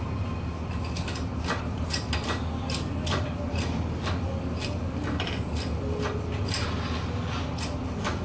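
Hand chain hoist clicking and its chain clinking at an irregular pace as it lifts an engine out of a pickup, over a steady low hum.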